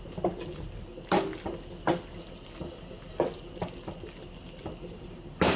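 A wooden spoon stirring drained macaroni and vegetables in a metal pot, with scattered scraping knocks against the pot. Near the end come several loud knocks in quick succession.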